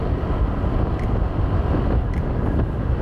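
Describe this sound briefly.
Motor scooter riding along at speed: steady wind rush on the microphone mixed with engine and road noise.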